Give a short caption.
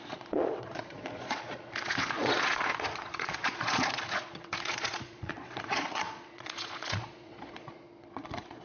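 Plastic shrink wrap crinkling in irregular bursts as it is slit with a knife and torn off a sealed box of hockey cards, with rustling and scraping of the cardboard box as it is opened and the packs are lifted out. A faint steady hum runs underneath.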